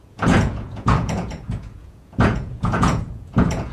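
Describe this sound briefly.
Barn door being banged repeatedly.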